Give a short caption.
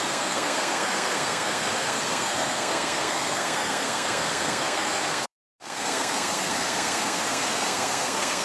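Waterfall water rushing steadily as it slides down a broad sloping rock slab into a pool.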